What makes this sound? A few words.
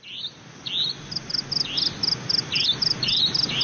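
cricket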